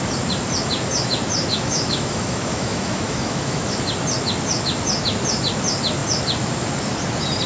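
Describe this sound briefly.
Waterfall's steady rush of water.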